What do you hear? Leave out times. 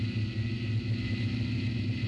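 Multirotor drone's motors and propellers running steadily, a loud whirring hum with a steady high whine, picked up by the drone's own camera.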